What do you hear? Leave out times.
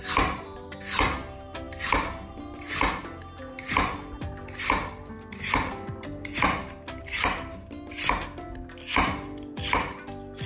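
Kitchen knife slicing a peeled lotus root into thin rounds on a wooden cutting board.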